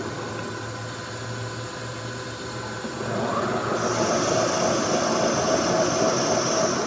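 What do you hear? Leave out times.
Metal lathe cutting a screw thread on a steel hydraulic cylinder rod in repeated passes.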